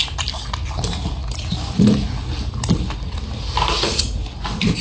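A macaque biting and chewing raw apple, with scattered small clicks and a few soft knocks on the table, the loudest about two seconds in.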